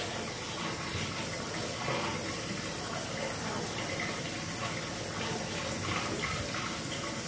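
Water running steadily from a kitchen tap, an even hiss with no change; a brief sharp knock right at the start is the loudest moment.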